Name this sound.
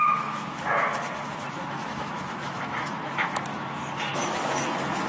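puppy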